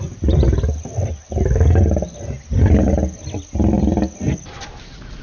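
Tiger roaring in four loud calls, each under a second long, about one a second.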